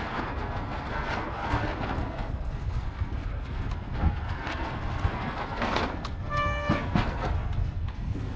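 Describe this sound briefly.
Wind buffeting the microphone and water rushing past the hull of a small sailing dinghy under way.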